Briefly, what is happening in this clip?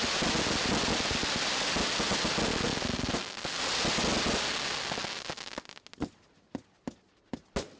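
Fireworks display firing a rapid barrage: a dense, continuous run of launches, cracks and bangs.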